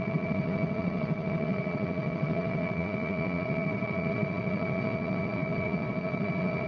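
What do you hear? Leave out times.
Helicopter's turbine engines and rotor running steadily: a fast, even low throb under a steady high whine.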